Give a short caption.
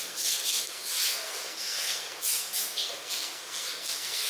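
Hand sanding.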